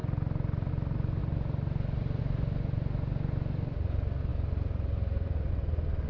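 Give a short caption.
Royal Enfield Bullet's single-cylinder engine running steadily as the motorcycle cruises at road speed, with wind and road noise rushing past.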